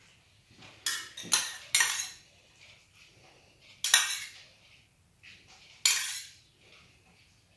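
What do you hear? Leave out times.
A metal spoon scraping and clinking against a pot in about eight short, separate strokes, the first the loudest, as béchamel sauce is spooned out onto a lasagne layer.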